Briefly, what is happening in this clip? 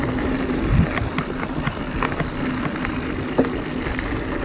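Mountain bike rolling down a dry, rocky dirt singletrack: a steady noise of tyres on dirt and gravel, with frequent small clicks and rattles from the bike over stones.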